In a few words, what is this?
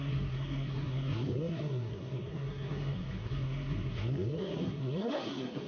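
motorcycle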